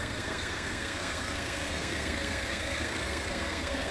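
Diesel engine of a Scania P truck idling steadily, a low even rumble heard from inside the cab.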